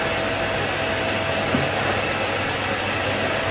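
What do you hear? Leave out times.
Canister vacuum cleaner running steadily as its floor head is pushed over a rug: a steady rush of air with a thin high whine on top.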